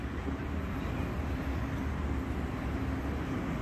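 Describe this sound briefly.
Autorack cars of a long freight train rolling past close by: a steady, loud rumble of steel wheels on the rails.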